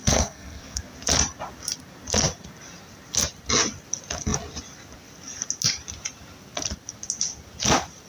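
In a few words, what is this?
slime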